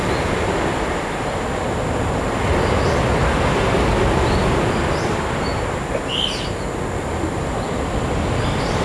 Birds singing, Traffic Sound
Zoom H2n MS +XY